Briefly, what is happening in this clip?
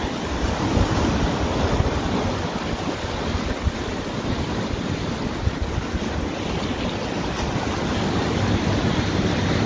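Small waves washing over shoreline rocks, with wind buffeting the microphone: a steady rushing noise.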